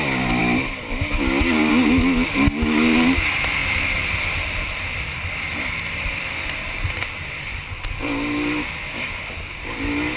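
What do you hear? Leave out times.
Honda enduro motorcycle engine heard on board at race pace, revving up and dropping back again and again as the rider accelerates and shifts between corners, with knocks and rattles from the bike over rough ground.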